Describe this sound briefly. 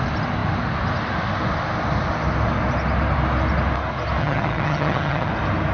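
A car running along a road: a steady low rumble of engine and tyre noise under a broad, even hiss.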